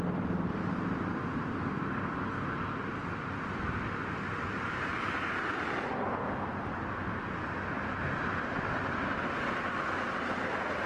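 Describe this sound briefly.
Road traffic: cars driving past on a multi-lane road, a steady wash of tyre and engine noise that swells and shifts as vehicles go by.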